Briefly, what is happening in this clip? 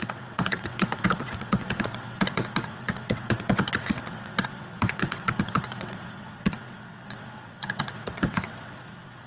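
Typing on a computer keyboard: runs of quick key clicks broken by short pauses, as a sentence is typed.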